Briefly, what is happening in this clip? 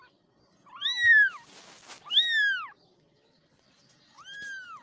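Young kittens meowing repeatedly for their mother.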